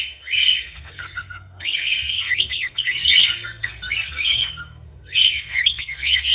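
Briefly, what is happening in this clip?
A flock of cockatiels chattering and squawking in fast, high chirps.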